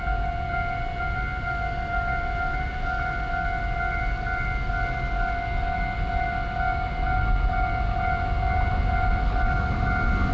Jung Li City, Taoyuan - Level crossing
Level crossing, Train traveling through, Sony PCM D50 + Soundman OKM II